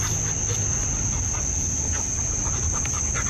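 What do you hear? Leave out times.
Rottweiler panting and scuffing in dirt as it paws at the ground and noses a rock.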